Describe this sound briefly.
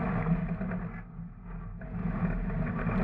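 Victorian electric tramcar moving slowly along the rails: a steady low hum and rumble with scattered knocks.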